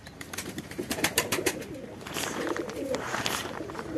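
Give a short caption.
A flock of domestic pigeons cooing on the ground, with several short bursts of rapid wing-flapping.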